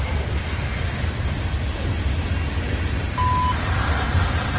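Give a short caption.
A steady low rumble from a large vehicle.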